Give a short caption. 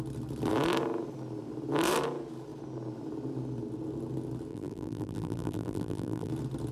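Cammed 2004 Ford Mustang SVT Cobra's supercharged 4.6-litre V8, with longtube headers, an off-road H-pipe and a Borla Stinger catback, idling warm through its exhaust.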